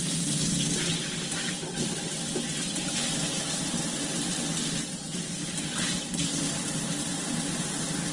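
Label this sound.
shower head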